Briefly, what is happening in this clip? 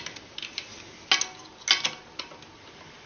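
Steel cassette sprockets and spacers of a Shimano XT 11-40 cassette clinking and tapping as they are slid onto a bicycle freehub body by hand.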